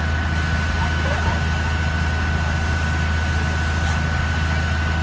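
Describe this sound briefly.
Fire engine's diesel engine running steadily with a low hum, and a steady high-pitched whine on top of it.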